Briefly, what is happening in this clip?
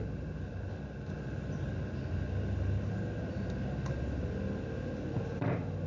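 Metal clicks and knocks from a crane PTO solenoid being handled and taken apart on a bench.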